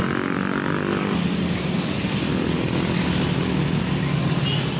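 Coach bus engine idling steadily, with traffic and a motorbike passing on the road beside it.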